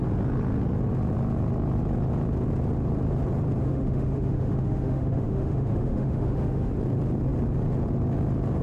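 Harley-Davidson V-twin motorcycle engine and exhaust running at a steady cruise, holding one even pitch with no revving, under a steady rush of wind.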